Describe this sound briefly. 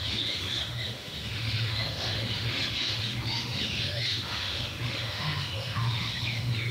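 Many small birds chirping and twittering, with two sharper, louder calls.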